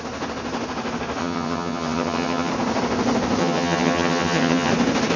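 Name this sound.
steam train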